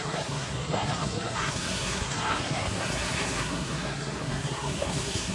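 A vehicle's engine running steadily at low speed, heard from inside the cab, with voices of a crowd talking in the background.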